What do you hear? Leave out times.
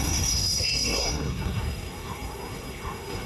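Passenger train's wheels squealing in thin high tones over a low rumble of the running gear as the train slows almost to a stop.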